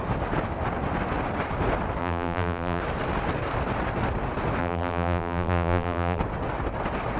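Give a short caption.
Loud, steady wind rush on the microphone of a camera carried on a moving bicycle.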